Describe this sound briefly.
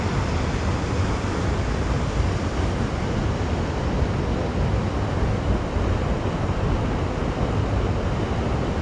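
Steady rushing of the Kinchkha waterfall, a tall waterfall dropping into a canyon, heard as an even noise with no breaks.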